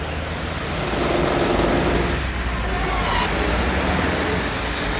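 Road traffic noise from passing cars, then, about halfway through, a metro train running through an underground station with a steady rumble.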